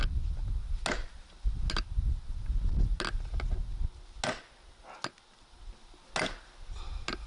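About nine sharp metal-on-metal hammer blows, with a two-second pause in the middle. A small sledgehammer strikes a steel socket used as a drift on a Polaris RZR drive shaft yoke to drive out the old U-joint's bearing cups.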